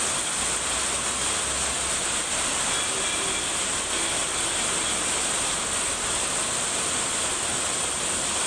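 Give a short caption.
Heavy rain pouring down onto a street: a loud, steady hiss of the downpour.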